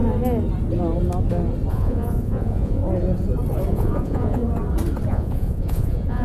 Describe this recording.
Waiting for a flight at gate D16 of the Hartsfield-Jackson Atlanta International Airport. You can hear all the typical airport sounds: lots of people walking back and forth, rolling suitcases, and various PA announcements from the surrounding gates. This audio was captured with a special application that allows the user to disable all noise reduction and processing on the stock microphones of various android devices. The device used to capture the audio was a Moto G7 Play, and the resulting audio is surprisingly clear and lifelike. EQ was done in post to reduce some treble frequencies.